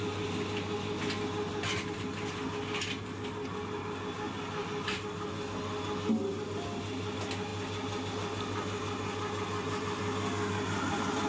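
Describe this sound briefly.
A machine's motor running with a steady, even hum.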